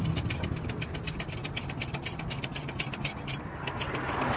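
An engine idling with a steady low hum, with a rapid, even clicking of about six to seven a second over it.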